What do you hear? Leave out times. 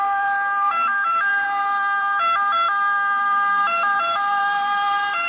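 Italian fire engine siren sounding loud and steady, with brief breaks in its tones.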